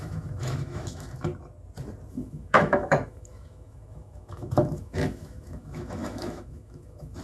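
Scattered metal clicks and knocks of an adjustable wrench and a bolt-and-wing-nut extractor working against a bathtub drain flange. There is a louder cluster of knocks a little after three seconds and another a little after five.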